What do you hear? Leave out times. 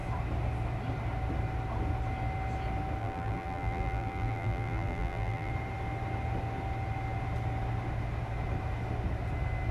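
Odakyu 8000 series chopper-control electric train running under way: a steady low rumble of wheels on track.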